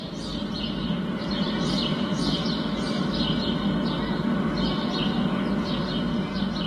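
Small birds chirping, with quick, high, downward-sliding notes repeated in clusters over a steady low hum.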